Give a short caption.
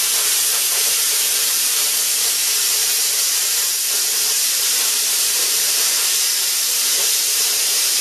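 Plasma cutter at 40 amps slicing a long line through steel sheet: a steady, unbroken hiss of compressed air at 100 PSI rushing through the torch with the arc.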